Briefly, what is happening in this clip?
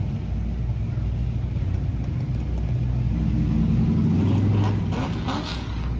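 Cars driving past one after another, among them a C4 Corvette's V8, the engine noise swelling and rising in pitch several times as each car accelerates by.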